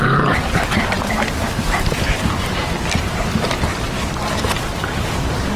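Golden retriever puppy giving two short yips in quick succession right at the start, followed by only faint scattered rustling and ticks.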